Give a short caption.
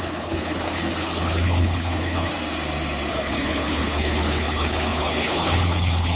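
Diesel engine of a truck loaded with oil palm fruit bunches, working hard on a muddy track.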